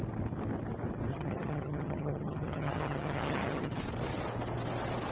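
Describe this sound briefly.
Small motorcycle engine running at road speed, with wind buffeting the microphone.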